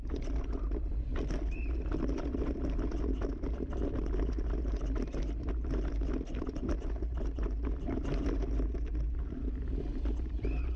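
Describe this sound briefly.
Downhill mountain bike ridden fast over a dirt and root-strewn trail, heard close up from the bike: wind buffeting the microphone and tyres rumbling over the ground, with the chain and frame rattling and clattering over bumps.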